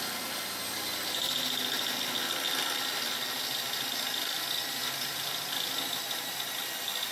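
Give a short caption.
Electric drill boring a single hole through sheet metal.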